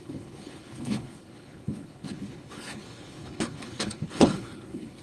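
Scattered light knocks and clicks, about eight in all, as chopped pieces of sheep's head and bone are picked up and set down on a wooden table; the loudest come a little past halfway.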